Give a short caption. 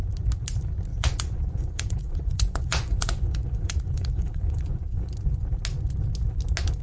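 Wood fire in a fireplace crackling.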